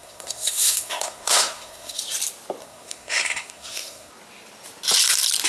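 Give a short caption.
Dry papery onion skins being peeled off by hand and with a small knife.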